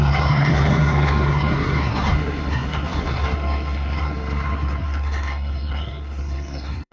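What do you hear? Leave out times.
A vehicle running steadily: a low engine hum under a loud rushing noise.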